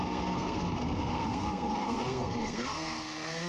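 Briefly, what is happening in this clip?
Model airplane engine on an RC aerobatic plane revving up and down in quick swells.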